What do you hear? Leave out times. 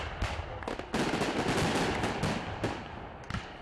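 Aerial firework shells bursting overhead in a dense barrage: loud, sharp bangs follow one another with hardly a pause, many overlapping.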